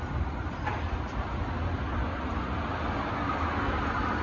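Hand scrubbing compound across a car's side-window glass with a cloth pad, a steady rubbing swish, to grind off old hard-water scale, over a low outdoor rumble.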